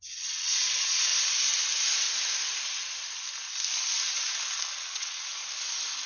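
Thin rice batter for neer dosa hitting a hot non-stick pan and sizzling. The sizzle starts suddenly just under half a second in and slowly dies down as the batter goes on being poured.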